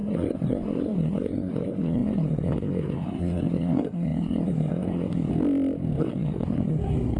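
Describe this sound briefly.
KTM dirt bike engine under way, its revs climbing and dropping again and again as the rider works the throttle and shifts gears, with clatter from the bike over the bumps of a dirt track.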